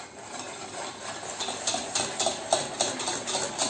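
Wire whisk scraping and clicking against a stainless steel mixing bowl, whisking hot milk into the egg, sugar and cornstarch mixture for a pastry cream. The strokes get going about one and a half seconds in, quick and regular.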